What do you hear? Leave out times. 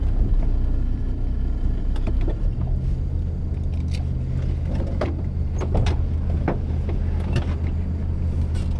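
Old car's engine idling steadily, with a series of sharp clicks and knocks as the driver gets out.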